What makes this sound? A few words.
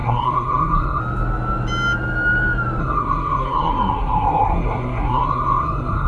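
siren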